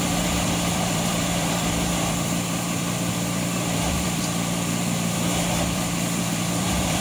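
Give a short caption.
Diesel engine of an ABJZ40C concrete mixer pump running steadily at constant speed while the machine mixes a batch.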